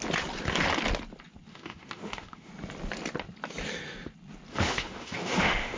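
A run of irregular rustles and crunches as clothing and gear are handled close to the chest-mounted camera, while a burbot is being landed through the ice.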